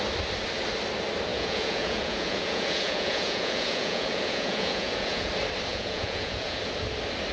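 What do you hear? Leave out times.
Airliner engines running at an airport: a steady, loud rush of noise that holds level without a clear swell or fade.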